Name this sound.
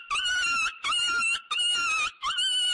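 squeal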